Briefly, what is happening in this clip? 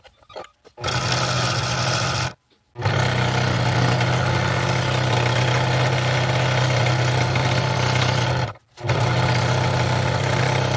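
Scroll saw running, its reciprocating blade cutting a fretwork pattern in thin wood: a steady hum with a rasp of cutting, which drops out abruptly for a moment several times.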